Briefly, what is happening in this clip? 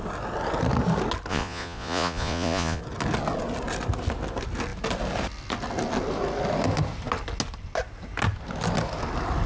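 Skateboard wheels rolling over rough concrete, broken by many sharp clacks and knocks as the board pops, lands and strikes the concrete during repeated trick attempts.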